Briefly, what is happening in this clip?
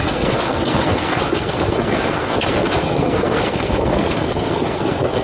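Volvo L35GT wheel loader's diesel engine running under load while its Tokvam snowblower attachment cuts into a snowbank and throws snow high out of its chute: a steady machine noise with occasional short knocks.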